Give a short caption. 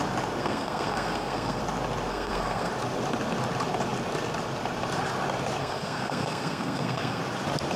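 Model trains running on the track: a steady rattling rumble of metal wheels and motor.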